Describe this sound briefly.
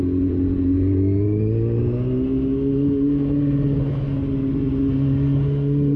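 Motorcycle engine running at road speed under heavy wind rush on the bike-mounted camera's microphone.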